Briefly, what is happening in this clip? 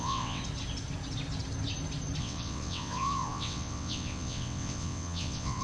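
Outdoor forest ambience.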